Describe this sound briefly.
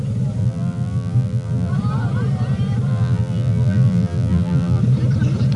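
Off-road Jeep CJ engine running throughout, with crowd voices.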